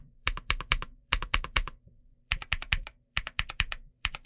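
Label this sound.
mechanical keyboard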